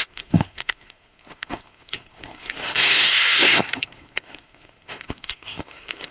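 Cordless drill boring pocket holes into a wooden board held in a pocket-hole jig: two short bursts of drilling, each about a second long, a few seconds apart. Small clicks and knocks of handling come between them.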